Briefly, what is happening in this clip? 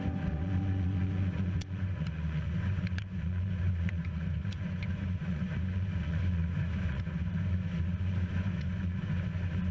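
New Holland TR88 twin-rotor combine running under load while harvesting corn: a steady, loud, deep drone of engine and threshing, with scattered sharp ticks of stalks and debris striking the machine.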